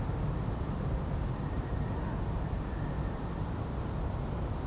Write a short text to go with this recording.
singing bird at the grave of herbert marcuse, the city, the country & me: april 10, 2011